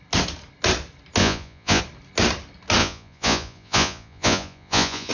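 Hammer blows on the plastic body of a Bissell stick vacuum, about eleven hard strikes at a steady two a second, breaking the casing apart.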